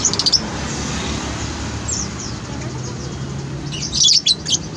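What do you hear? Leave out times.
Caged lovebirds chirping.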